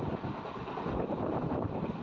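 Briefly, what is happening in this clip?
Passenger coach of an Indian Railways express train running at speed, heard from its open door: a steady rumble of steel wheels on the rails.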